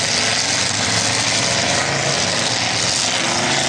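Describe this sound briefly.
Engines of demolition-derby pickup trucks running and revving in the arena, with voices mixed in.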